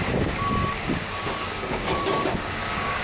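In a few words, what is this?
reversing alarm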